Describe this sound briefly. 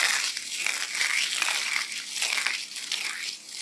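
Dry soap crushed and crumbled by hand.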